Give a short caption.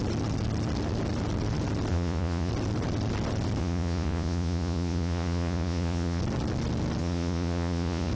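Motorcycle engine running steadily at highway cruising speed, heard loud and close from the bike itself. Wind rushes over the microphone along with the engine note.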